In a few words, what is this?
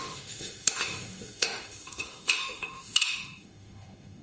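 stirring spoon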